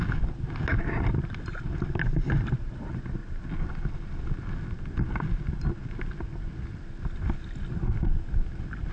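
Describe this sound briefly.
Water lapping and splashing against the plastic hull of a Hobie fishing kayak under way, with a steady low rumble and scattered knocks and clicks.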